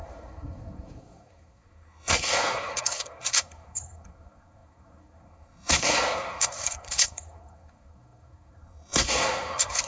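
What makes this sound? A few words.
gunshot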